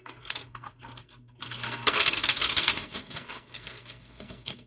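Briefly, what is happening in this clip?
Quarters clinking and clattering in a coin pusher arcade machine as they are played onto the coin-covered playfield.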